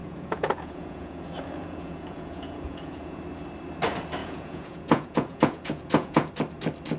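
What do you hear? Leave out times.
Food prep on a kitchen board.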